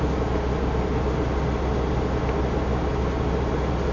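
Rear-mounted 400 hp Cummins ISL straight-six diesel idling, a steady low drone heard from inside the cab.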